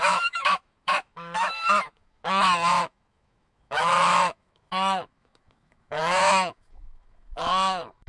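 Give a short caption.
Flock of domestic geese.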